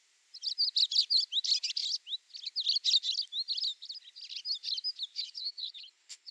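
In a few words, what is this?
songbird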